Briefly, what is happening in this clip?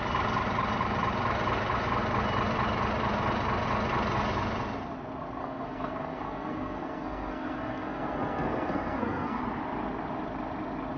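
Heavy road vehicle's engine running in traffic, with a few short hisses.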